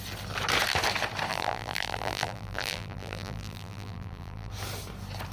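Sheets of paper rustling and crinkling as a page is lifted off the table and moved aside, loudest in the first three seconds, then a few faint rustles and taps.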